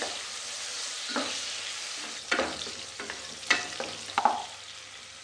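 Sliced onions frying and sizzling in hot oil in an aluminium pressure cooker while being stirred with a wooden spatula, which knocks sharply against the pot several times. The sizzle fades toward the end.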